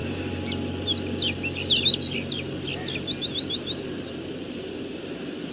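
Birds chirping faintly: a quick run of many short, high chirps about half a second in, thinning out by the middle, over a faint steady hiss.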